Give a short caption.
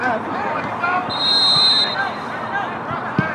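Distant players and spectators shouting and calling over a soccer pitch, short overlapping calls throughout.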